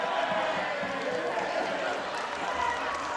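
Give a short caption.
Many people talking at once, a steady murmur of overlapping voices in a large hall, with no single speaker standing out.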